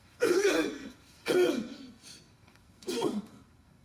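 A person coughing three times, each cough short and well over a second apart.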